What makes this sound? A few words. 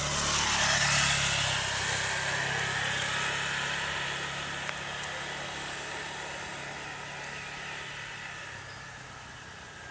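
motorcycle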